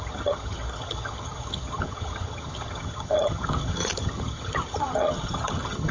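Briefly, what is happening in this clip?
Small waves lapping against the hull of a small fishing boat as it rocks.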